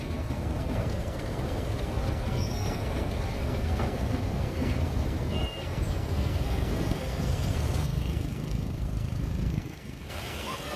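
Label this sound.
train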